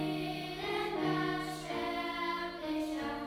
Weinmeisterstr., Freie Waldorfschule - 6.Klasse singt Glucks Orpheo
08.11.2008 10:45, Monatsfeier in Waldorfschule, 6.Klasse singt aus C.W.Glucks Orpheus & Euridice
Berlin, Germany, 8 November 2008